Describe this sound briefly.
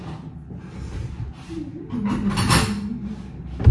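Kitchen clatter of jam being spread on crispbread: a knife scraping and clinking against a ceramic plate and a glass jar of lingonberry jam.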